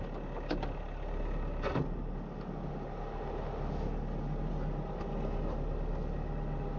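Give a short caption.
1985 Beneteau First 38 sailboat's inboard diesel engine running steadily, a constant low drone with a steady tone above it.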